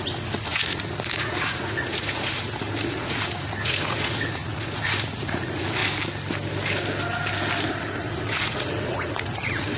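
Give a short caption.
A steady, high-pitched drone of insects, cicadas or crickets, running without a break, with scattered footsteps on paved paths.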